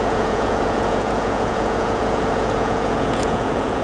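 Steady drone of diesel train engines running, with a steady hum through it and one brief high tick about three seconds in.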